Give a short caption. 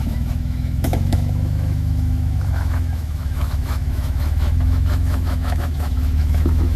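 Jeep Wrangler's engine running steadily at low revs.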